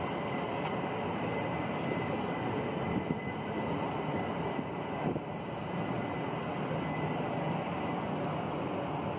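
Southeastern Class 375 electric multiple unit passing close by at low speed, a steady noise of its wheels running on the rails.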